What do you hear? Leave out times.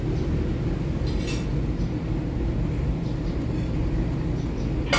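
A few light metallic clinks of coins being handled.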